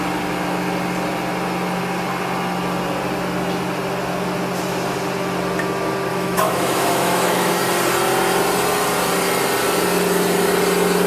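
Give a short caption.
Machinery of an 800-ton stamping press running with a steady hum during an automatic die change.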